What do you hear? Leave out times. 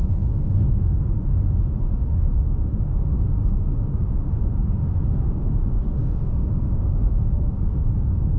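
Car road and engine noise heard from inside the cabin while driving: a steady low rumble.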